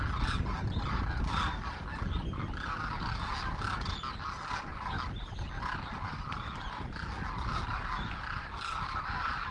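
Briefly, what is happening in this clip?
A large flock of demoiselle cranes calling without a break, a dense chorus of overlapping calls, with a steady low rumble underneath.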